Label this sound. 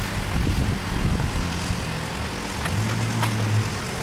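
knocking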